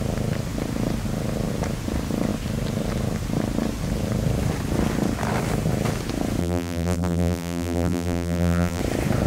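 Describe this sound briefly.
A tabby cat purring faintly, with a low rattle pulsing in a steady rhythm.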